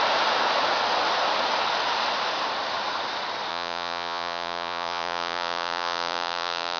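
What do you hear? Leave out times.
Steady rush of small waves washing onto a sandy beach, swelling and easing gently.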